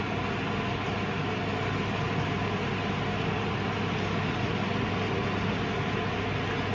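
Steady low hum with a hiss over it, unchanging throughout, with no distinct eating or utensil sounds standing out.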